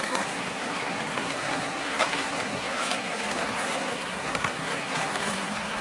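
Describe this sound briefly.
Lake freighter Paul R. Tregurtha pushing through broken ice: a steady rushing, crackling noise with a faint low hum, growing slowly louder as the ship comes closer.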